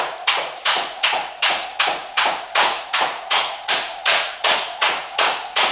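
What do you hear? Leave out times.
Jump rope skipping on a hardwood floor.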